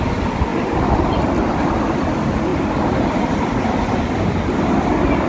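Steady rushing noise with a fluttering low rumble: wind buffeting the phone's microphone.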